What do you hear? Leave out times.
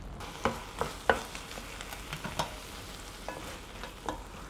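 A knife slicing an onion on a wooden cutting board, about nine quick, even strokes.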